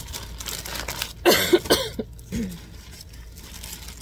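A person coughing, one short loud cough about one and a half seconds in, followed by a brief small vocal sound.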